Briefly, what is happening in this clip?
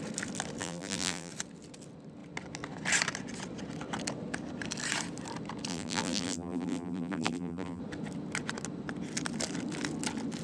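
Clear plastic wrapping on a trading card box crinkling and crackling in the hands as the box is unwrapped, many sharp crackles throughout, over a steady low background hum.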